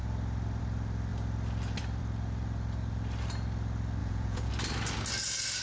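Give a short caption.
Riding lawn mower engine running with a steady hum.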